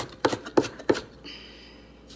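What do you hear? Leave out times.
Knife chopping green bell pepper finely on a wooden cutting board.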